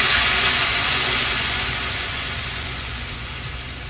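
Blended red chile sauce sizzling hard as it is poured into hot vegetable oil in a pot. The sizzle fades steadily as the sauce settles into the pan.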